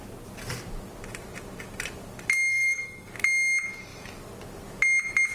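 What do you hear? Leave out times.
Multimeter continuity tester beeping as its probe tips scrape and tap across circuit-board contacts.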